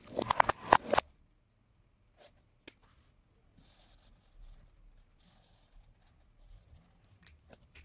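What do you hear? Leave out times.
Felt-tip marker tips scratching faintly across paper in short strokes of colouring, with scattered sharp clicks of plastic markers being put down or handled.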